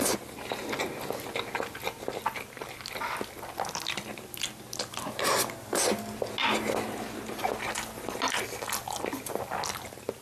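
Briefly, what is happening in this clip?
Close-miked eating sounds: a person chewing mouthfuls of soy sauce egg fried rice and biting into crunchy napa cabbage kimchi. Wet chewing with sharp crunches and clicks at irregular intervals.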